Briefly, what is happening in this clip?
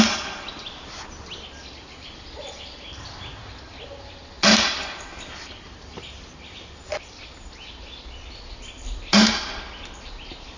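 Five shots from an FX Dreamline 7.5-joule pre-charged air rifle firing blowgun darts down a Kevlar tube barrel, each a sharp crack with a short tail. They come at uneven intervals.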